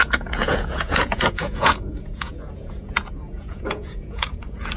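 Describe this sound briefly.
Typing on a computer keyboard.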